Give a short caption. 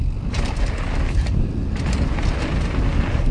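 Mountain bike descending a dirt forest trail at speed, heard from the bike's own camera mount. A steady low rumble of tyres on dirt and wind, broken by sharp knocks and rattles from the bike over bumps.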